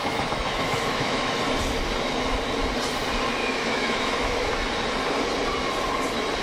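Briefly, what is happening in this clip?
Colas Rail Freight Class 70 diesel locomotive passing.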